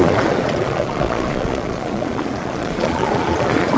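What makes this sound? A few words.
waves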